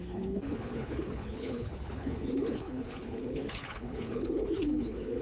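Domestic pigeons cooing: a run of low coos, one after another.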